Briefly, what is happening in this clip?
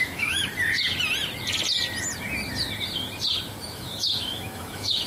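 Small garden songbirds chirping and singing, a busy mix of short high chirps and warbled phrases.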